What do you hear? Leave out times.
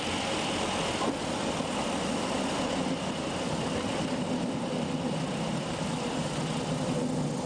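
Small propeller aircraft's engines running steadily, heard from inside the cabin, as the plane rolls out and taxis after landing. The sound is a deep, even drone with a faint steady tone above it.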